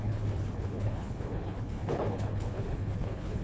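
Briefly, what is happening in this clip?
Kobe Municipal Subway train running at speed, heard from inside the passenger car: a steady rumble with a low hum and many scattered clicks and knocks from the running gear.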